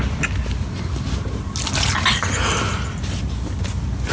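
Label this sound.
liquid splash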